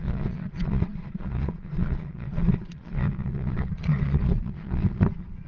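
Low, gusty rumble of wind buffeting the camera microphone, with a few sharp clicks scattered through it.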